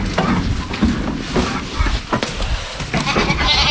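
Boer goats bleating, with one high bleat near the end, among scattered knocks.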